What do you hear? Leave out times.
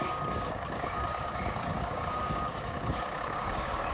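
Heavy truck engine running steadily.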